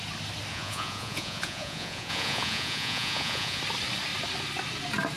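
Slab of skin-on pork deep-frying in hot oil in a pot, the oil sizzling steadily; the sizzle gets louder about two seconds in. A couple of sharp knocks come near the end.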